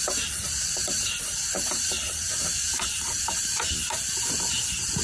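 Small brush scrubbing and poking at dirt inside an electric lawn mower's plastic motor housing: a string of short scratches and clicks, the sharpest about four seconds in, over a steady background hiss.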